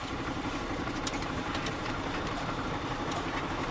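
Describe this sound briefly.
Truck engine running steadily, heard from inside the cab, with a few light clicks and rattles over the hum.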